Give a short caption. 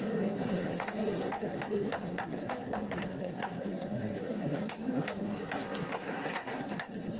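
Hammer striking steel in irregular repeated blows, over a steady low machine hum.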